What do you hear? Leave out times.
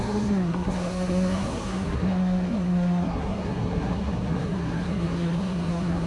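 Kawasaki Z900 inline-four motorcycle engine through an Ixil SX1 full aftermarket exhaust, under way. The engine note sinks slowly as the revs drop off.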